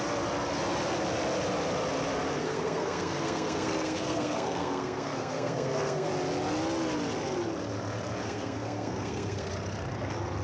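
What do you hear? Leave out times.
USAC Silver Crown race cars' methanol-burning V8 engines running at racing speed, several at once, their pitch rising and falling as the cars pass and go round the track.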